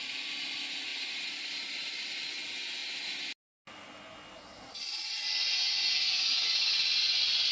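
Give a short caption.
Thin stone veneer saw running, its large blade spinning and cutting granite blocks fed past it on the conveyor belt: a loud steady grinding whine.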